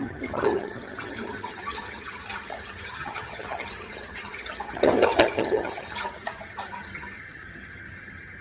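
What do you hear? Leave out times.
INAX dual-flush toilet flushing.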